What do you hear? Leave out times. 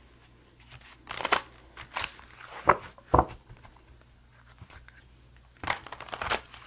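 A deck of tarot cards shuffled by hand.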